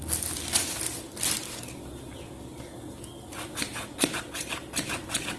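Plastic bag rustling and light clicking taps as the dirty filters of an Electrolux Ergorapido cordless vacuum are shaken and knocked to empty their dust into the bag; the taps come quicker in the second half.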